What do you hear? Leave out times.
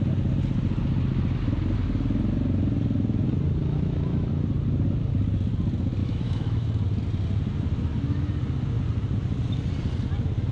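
A motorcycle engine running steadily on the move.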